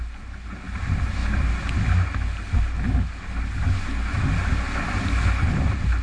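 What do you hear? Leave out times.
Strong wind buffeting a boat-mounted action camera's microphone, over the steady rush of water and spray along the hull of a 29er skiff planing at speed.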